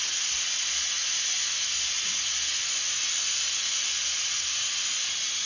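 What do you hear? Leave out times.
Pressure cooker venting steam.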